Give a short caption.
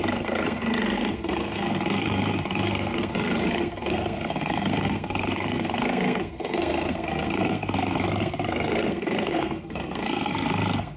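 Small homemade steam engine running steadily on low-pressure compressed air (about 5 psi), with a rapid even chuffing of exhaust and fast mechanical clicking from its gears and valve linkage.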